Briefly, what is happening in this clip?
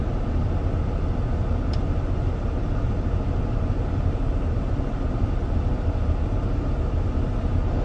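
Steady low rumble of a car heard from inside its cabin.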